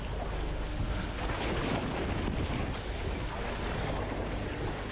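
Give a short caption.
Wind buffeting the microphone over the wash of the sea against a moving boat.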